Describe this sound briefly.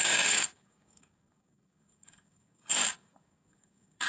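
Miniature three-cylinder steam engine: two short, sharp hisses of steam.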